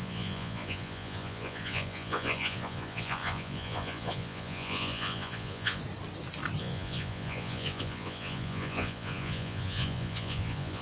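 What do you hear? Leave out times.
A steady, high-pitched insect chorus trilling without a break, with faint small clicks scattered over it.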